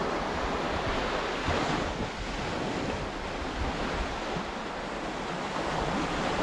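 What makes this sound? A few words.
ocean waves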